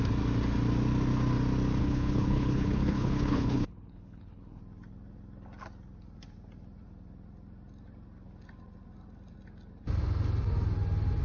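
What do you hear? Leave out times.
ATV engine running steadily under way, a loud low drone.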